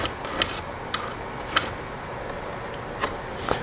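Pencil and speed square handled on cedar 2x4 boards while marking a cut line: about half a dozen light, scattered clicks and taps against the wood.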